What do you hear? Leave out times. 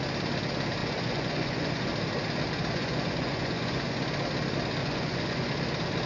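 DEBEM Boxer IB-7 air-operated double-diaphragm pump running steadily.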